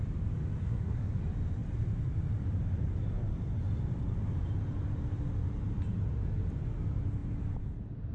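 Steady road traffic noise from a busy multi-lane city avenue: a low, continuous rumble of cars driving by. It eases slightly near the end.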